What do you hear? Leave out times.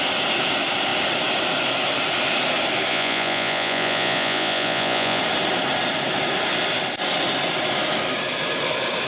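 Military jet engines running at ground idle: a steady, loud whine over a broad rushing noise.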